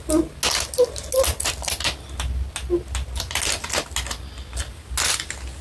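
Wooden toy train cars being handled on a wooden track: irregular light clicks and clacks as the cars knock together and couple up.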